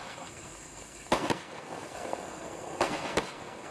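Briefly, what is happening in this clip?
An eight-shot consumer firework cake firing.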